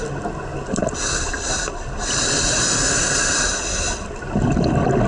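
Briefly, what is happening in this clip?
A scuba diver breathing through a regulator underwater: a high hissing inhale.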